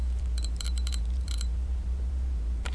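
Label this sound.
hand handling debris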